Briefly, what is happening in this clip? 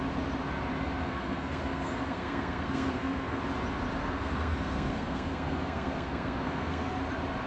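Mitsubishi pallet-type inclined moving walkway (Auto Slope) running.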